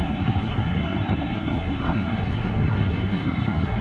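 Steady cabin noise inside a Boeing 777-300ER descending on approach: a low rumble of airflow and the GE90-115B engines, with faint steady whining tones above it.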